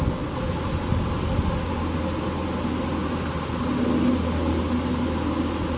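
Steady low rumble with faint, even hums: a Condor Boeing 767-300ER's jet engines at taxi idle as it rolls slowly across the apron.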